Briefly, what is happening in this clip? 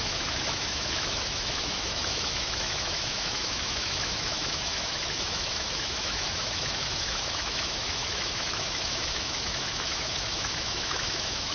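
Steady rush of running water.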